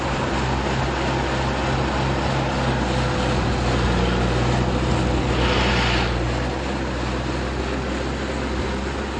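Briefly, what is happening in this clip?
Engine of rice harvesting machinery running steadily under a constant mechanical din, with three short hissing rushes in the later part.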